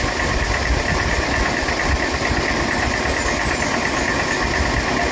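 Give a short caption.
Excavator's diesel engine idling: a steady low rumble.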